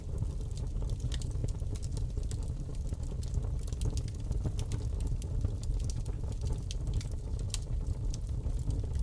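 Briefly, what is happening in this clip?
Wood fire burning: a steady low rumble of flame with frequent small crackles and pops scattered throughout.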